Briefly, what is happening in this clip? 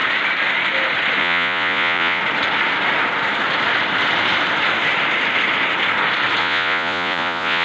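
Heavy hail falling.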